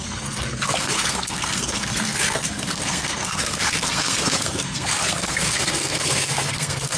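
Shallow seawater lapping and trickling among shoreline rocks, with many small splashes and drips.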